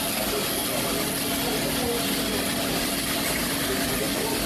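Electric dog clippers with an attachment comb running steadily as they cut a cocker spaniel's soft coat, a constant motor hum.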